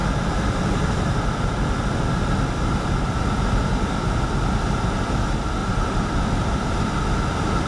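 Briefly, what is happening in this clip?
Single-engine piston airplane's engine and propeller droning steadily, heard inside the cockpit, throttled back on final approach.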